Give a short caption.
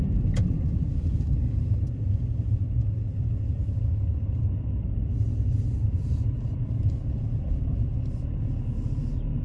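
A car driving, heard from inside the cabin: a steady low rumble of engine and tyres.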